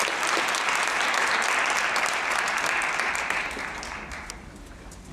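Audience applauding at the end of a dance performance, dying away about three and a half to four and a half seconds in.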